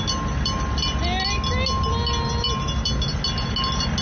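Low steady rumble of farm tractor engines driving past in a procession, with a rapid high jingling like bells over it.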